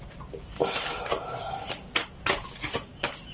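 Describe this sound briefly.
A deck of tarot cards being shuffled and handled in the hands: a run of irregular soft clicks and rustles of card on card.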